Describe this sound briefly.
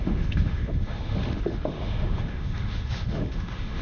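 Water lapping against a small fishing boat's hull, with a steady low rumble of wind on the microphone and scattered small ticks and splashes.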